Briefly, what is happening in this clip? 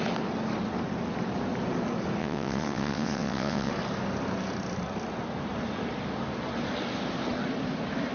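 A pack of NASCAR stock cars' V8 engines running through a corner, the cars passing one after another so that their engine notes overlap into a loud, continuous drone.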